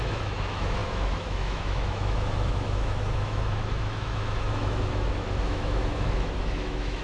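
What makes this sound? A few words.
truck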